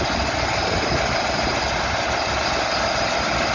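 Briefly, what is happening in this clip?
Massey Ferguson cab tractor's diesel engine running at low revs as the tractor backs slowly out of an enclosed trailer.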